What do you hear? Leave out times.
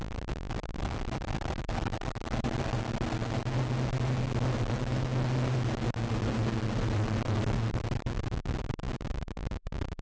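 Harsh, clipped wall of distorted noise: a clock's ticking stacked so many times that no single tick can be heard.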